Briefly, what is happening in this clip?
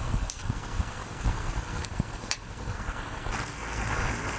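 A wok of vegetable stew simmering and being stirred with a metal utensil, with a few sharp clicks of metal on the pan. A steady low rumble runs underneath throughout.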